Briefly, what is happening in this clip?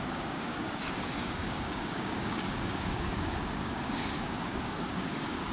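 Steady rushing of river water over rapids, with a few faint knocks in between.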